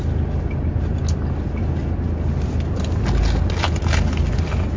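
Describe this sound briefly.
Eating sounds: a wrapped sandwich being bitten and chewed, with its paper wrapper crinkling in scattered crackles, over a steady low hum.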